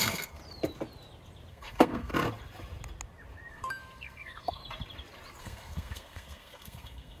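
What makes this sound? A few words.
bees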